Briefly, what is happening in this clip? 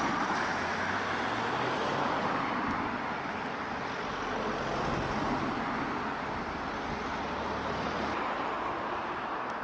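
Armoured police Land Rovers driving past in a convoy.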